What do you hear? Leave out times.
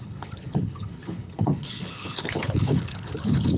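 Water slapping and knocking against the hull of a small outrigger boat drifting on open water, with about ten low knocks at irregular intervals and wind on the microphone.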